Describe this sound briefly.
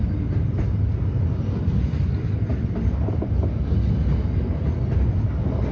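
Freight train container wagons rolling past close by, with a steady noise of steel wheels on the rails and many repeated wheel clicks as the bogies go by.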